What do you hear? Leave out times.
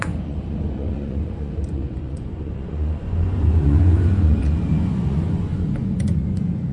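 Steel hex-nut clamps and an Allen key clinking and scraping on a milling machine's rotary table as the clamps are set around a workpiece: a few sharp metallic clicks.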